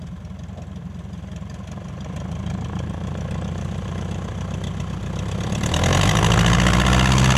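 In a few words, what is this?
airplane engine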